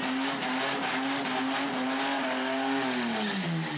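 Holden Commodore V6 held at high revs in a burnout, tyres spinning over a steady screeching haze. Near the end the revs fall away towards idle.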